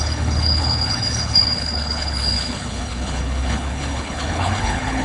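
Natural-gas engine of a Peterbilt 520 McNeilus rear-load garbage truck running with a steady low rumble as the truck pulls away down the alley. A faint high whine runs over it and stops about halfway.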